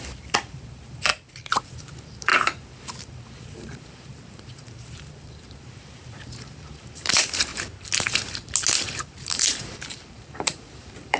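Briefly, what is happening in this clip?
Glossy glitter slime being handled and squeezed, making irregular sticky clicks and crackles.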